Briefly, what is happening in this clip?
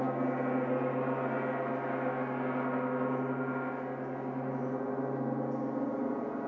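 Gongs played continuously, their ringing overtones blending into one dense, sustained wash over a deep hum that swells and ebbs slowly.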